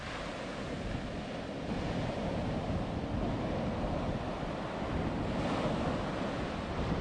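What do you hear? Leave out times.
Ocean surf breaking and washing up over the sand, with wind buffeting the microphone.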